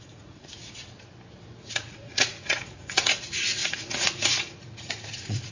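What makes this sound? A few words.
paper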